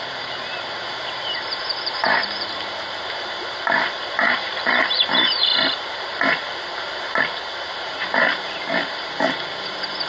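A deer giving a series of short, abrupt grunting calls, about eleven at irregular intervals, over a steady background hiss. Faint high bird chirps come about one and a half and five seconds in.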